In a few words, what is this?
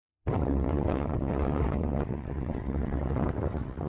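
wind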